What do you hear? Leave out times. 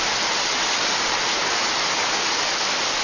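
Steady rainfall: a constant, even hiss of many raindrops falling.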